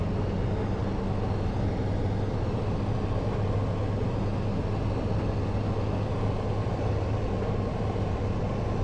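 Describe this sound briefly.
Vehicle engine and road noise heard from inside the cab while driving, a steady low drone whose pitch shifts a few times with speed.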